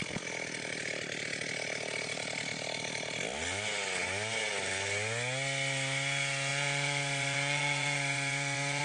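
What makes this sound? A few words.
chainsaw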